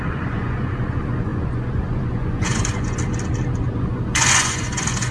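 Car engine idling with a steady low hum, heard from inside the car, with two bursts of hiss, one about halfway in and a longer one near the end.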